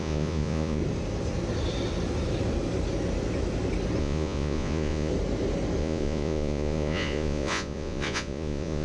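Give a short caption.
Diesel-electric locomotive engine running steadily, heard in the cab as a continuous rumble with a steady hum.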